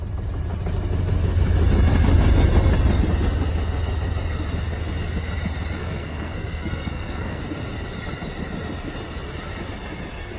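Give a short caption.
Amtrak passenger train of Amfleet coaches passing close by on the rails.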